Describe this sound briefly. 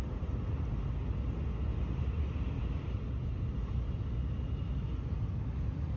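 Steady low rumble of a Sanyo Shinkansen train running at speed, heard inside the Green car's passenger cabin.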